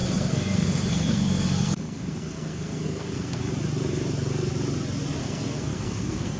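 Steady low outdoor background rumble that steps down in level about one and a half seconds in.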